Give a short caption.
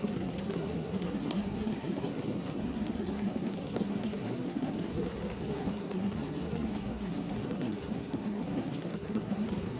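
Steady rain falling on a car's windshield and roof, heard from inside the cabin: an even, unbroken patter with most of its weight low.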